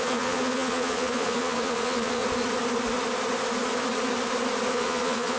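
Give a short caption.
Honeybees buzzing steadily at a sugar-syrup feeder, a continuous even hum of many wings.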